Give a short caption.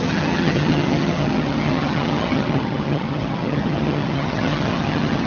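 Steady low rumble of wind buffeting the microphone, mixed with the wash of surf from the beach.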